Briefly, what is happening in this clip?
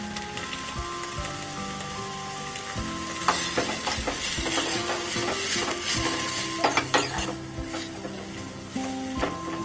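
Chopped tomatoes and dried red chillies sizzling steadily in a little oil in a pan as they fry soft, stirred with a steel ladle that clicks and scrapes against the pan.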